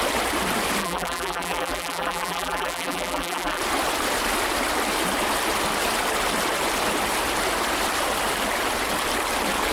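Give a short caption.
Steady rush of running water, an even noise with no distinct events.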